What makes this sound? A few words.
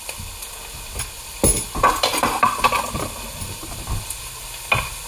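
vegetable peeler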